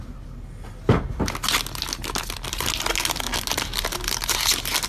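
Foil wrapper of a trading-card pack being torn open and crinkled by hand. The crackling starts about a second in as a dense run of crackles.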